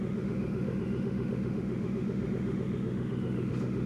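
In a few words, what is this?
car engine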